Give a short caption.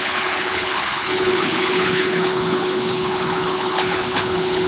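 Bagless canister vacuum cleaner running steadily, its motor holding one constant tone over a wide rush of air noise.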